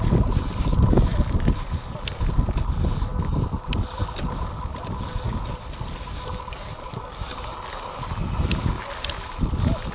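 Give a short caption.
Wind buffeting the microphone of a camera riding on a mountain bike as it climbs a rocky dirt trail.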